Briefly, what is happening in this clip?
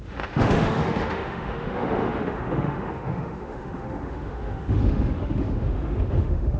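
Thunder from a summer thunderstorm: a low rumble.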